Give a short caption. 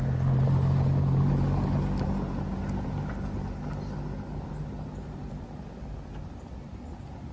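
A car driving slowly past on a cobblestone street.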